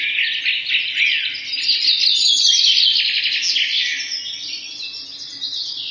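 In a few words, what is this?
birds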